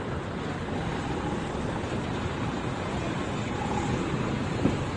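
Intercity coach bus engine running steadily as the bus pulls slowly across the yard.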